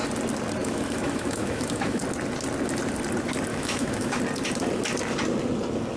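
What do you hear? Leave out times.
Hose water running and splashing through a PVC rainwater collection system into plastic barrels during a trial run: a steady rush of water with many scattered drips and ticks.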